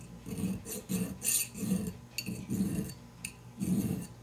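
Hand file rasping in repeated strokes, roughly two a second, across a small gold pendant held against a wooden bench pin, filing the fused-in gold repair flush.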